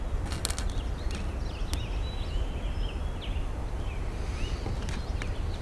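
Small birds chirping: a run of short, sliding high notes through the middle, over a steady low outdoor rumble. A few sharp clicks near the start, as food is set on a small metal stove grate.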